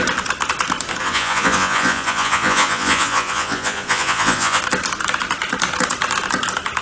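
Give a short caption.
Fast continuous typing on a Rexus Legionare MX20 Pro full-size mechanical keyboard with red linear switches: a steady stream of crisp key clacks, broken by a few brief pauses.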